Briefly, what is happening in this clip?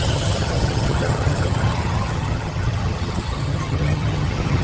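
Rainy city street ambience.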